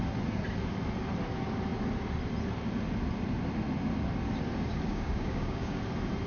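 Steady cabin noise inside a Boeing 777-300 airliner: the even rumble of the engines and cabin air, with a faint steady hum over it.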